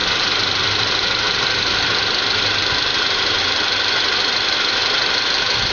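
Car engine idling steadily.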